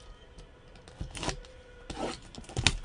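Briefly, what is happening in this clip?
Plastic shrink wrap on a trading-card box being slit with a small cutter and torn off: faint tearing and crinkling of the film.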